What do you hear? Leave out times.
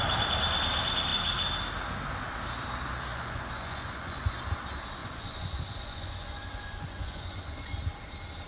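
A steady, high-pitched chorus of insects.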